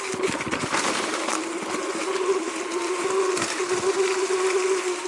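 Sur-Ron X electric dirt bike's motor whining steadily, its pitch wavering a little with speed, with knocks and rattles of the bike over bumps on the trail, thickest between about a half and one and a half seconds in.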